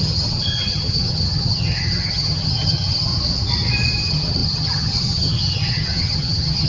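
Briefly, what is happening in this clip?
Steady high-pitched drone of insects in the forest canopy, faint and unbroken, with a few short falling chirps scattered through it.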